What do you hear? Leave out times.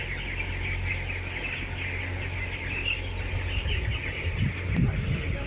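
A large flock of young broiler chickens peeping and cheeping continuously over a steady low hum.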